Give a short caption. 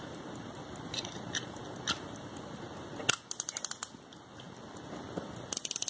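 Click and ratchet of a circa-1865 key-wind pocket watch, ticking off in short rapid trains as the key is turned to wind the mainspring.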